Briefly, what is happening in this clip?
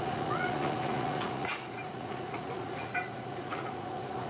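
Thamshavn Railway electric locomotive standing with a steady electrical hum from its equipment, with several sharp metallic knocks and clanks.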